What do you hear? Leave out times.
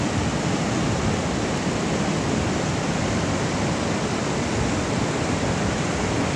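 Steady rush of a fast-flowing creek running high after heavy rain, its current churning white over the rocks.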